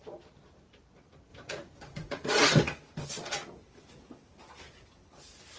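Paper guillotine trimming a sheet of backing paper: a few light clicks as it is set up, then a brief noisy swipe of the cut about two and a half seconds in, followed by a few more small clicks.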